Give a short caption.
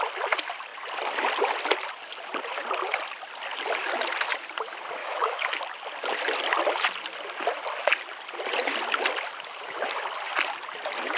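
Kayak paddle strokes in calm lake water.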